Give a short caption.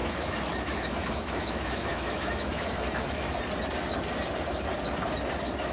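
New Holland 848 round baler running, its bale-chamber chains and slats turning with a steady, dense rattle over a low, even hum.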